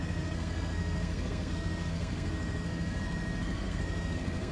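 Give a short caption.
Steady aircraft engine drone: a low hum with a thin constant whine above it, holding even with no rise or fall.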